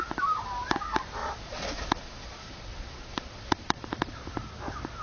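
Magpies calling close by: a falling call right at the start, then soft quiet warbling in the second half, among scattered sharp taps.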